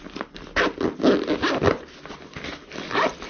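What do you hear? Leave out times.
Zipper of a fabric camera shoulder bag's small top pocket being pulled open in a few uneven strokes.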